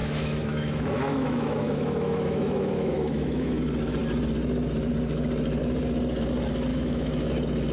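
Street-legal sport-bike drag racing motorcycles running steadily at idle, loud, as they roll up to the starting line.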